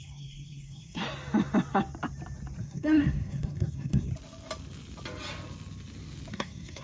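A metal spoon stirring syrup and cream cheese icing in a small glass bowl, clinking and scraping against the glass in a quick run of strokes about a second in, then lighter scrapes.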